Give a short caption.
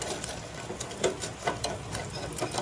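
Batter-coated mussels deep-frying in hot oil in a wire fryer basket, a steady sizzle, with metal tongs clicking and scraping against the basket as the pieces are turned.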